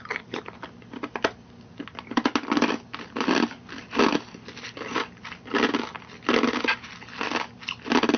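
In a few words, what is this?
chewing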